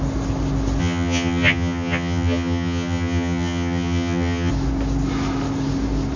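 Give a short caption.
Whiteboard being wiped clean, an eraser rubbing across the board in repeated strokes.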